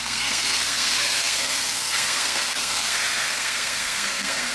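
Spatchcocked whole chicken sizzling steadily in a hot skillet, a constant hiss of fat frying as the skin sears to colour.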